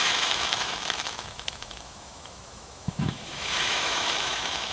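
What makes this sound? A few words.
firework cake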